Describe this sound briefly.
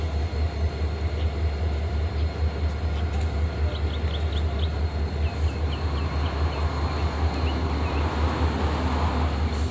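Freight train of covered hopper cars rolling slowly through a rail yard.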